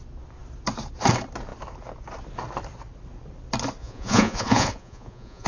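A thin plastic sheet slides and taps against a heavy-duty disc-binding punch as it is lined up. A cluster of sharp clacks follows about three and a half to four and a half seconds in, as the punch handle is pressed down through the plastic.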